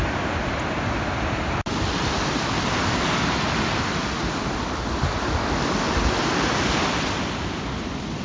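Ocean waves breaking, a steady rush with wind on the microphone; the sound cuts out for an instant about one and a half seconds in, then the surf and wind go on.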